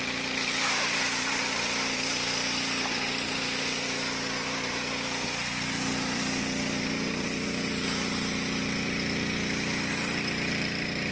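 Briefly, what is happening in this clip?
Pressure washer running steadily while water sprays onto a car.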